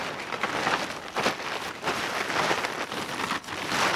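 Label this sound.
tarp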